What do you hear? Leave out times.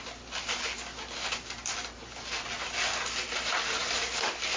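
Latex 260 twisting balloons rubbing and squeaking against each other as they are twisted and handled, with several sharp clicks among the squeaks.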